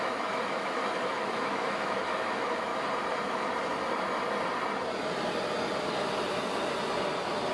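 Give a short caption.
Handheld gas torch burning with a steady rushing hiss of flame, heating a tool-steel blade to cherry red for hardening before the quench.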